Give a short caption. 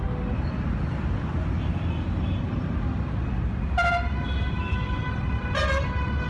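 Heavy mixed road traffic: a steady, dense rumble of motorcycle, auto-rickshaw, truck and bus engines and tyres.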